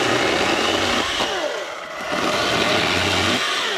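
Greenworks Digipro 16-inch 40V brushless battery chainsaw running in two bursts as it cuts dead branches. The motor's whine drops in pitch as it winds down about one and a half seconds in, then again near the end.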